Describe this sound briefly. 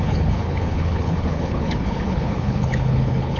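Steady low hum of a car idling with its air conditioning running, heard inside the cabin, with scattered light ticks.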